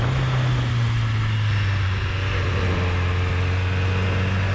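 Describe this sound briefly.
Sport motorcycle engine heard from on board with wind rushing past.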